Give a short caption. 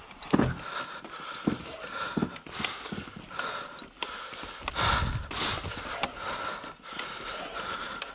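Mountain bike rolling fast over a wooden boardwalk: tyres clattering across the slats in a run of uneven knocks, the bike rattling.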